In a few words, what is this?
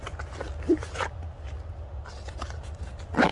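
zipper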